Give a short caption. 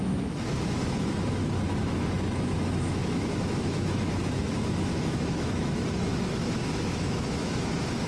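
Small propeller plane's engines droning steadily, heard inside the cabin: a low hum with a thin high whine above it. The drone jumps in level and tone a few times, where clips are cut together.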